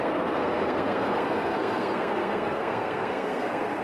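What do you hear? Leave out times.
A Tohoku Shinkansen high-speed train passing at speed over a viaduct some distance off.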